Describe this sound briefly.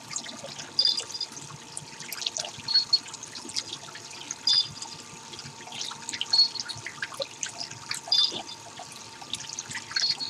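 Water trickling and dripping in a garden pond.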